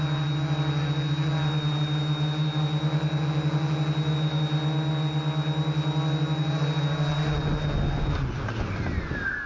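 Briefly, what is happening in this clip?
Quadcopter's electric motors and propellers humming steadily while it hovers and descends, heard from the camera mounted on its frame.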